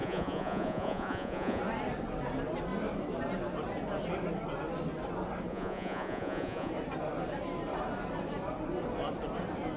In a packed restaurant the crowd is rather talking than eating.